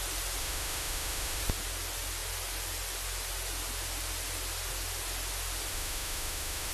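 Loud, steady hiss of static with a low hum under it, from a live-cam audio feed. There is a single click about one and a half seconds in.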